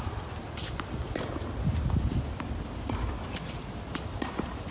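Tennis ball impacts: racket strikes and bounces on a hard court, a series of sharp knocks about one and a half seconds apart, four loud ones and a few fainter ones.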